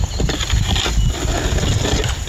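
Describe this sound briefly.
A hoe scraping and knocking through wet concrete mix in a steel wheelbarrow pan while it is mixed.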